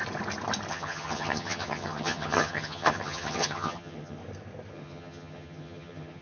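Drumstick, potato and brinjal curry bubbling in a kadhai while a metal spoon stirs it, with many small pops and clicks. About four seconds in the sound drops to a quieter, softer simmer.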